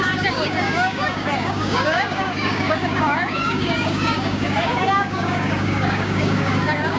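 Many schoolgirls' voices chattering and calling out over one another, with a steady low motor hum running underneath.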